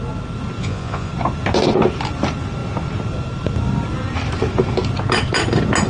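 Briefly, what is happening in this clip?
Small metallic clicks and clinks of a screwdriver and bolts against a steel TV wall-mount bracket as it is screwed onto the back of a TV, with a handful of louder knocks scattered through.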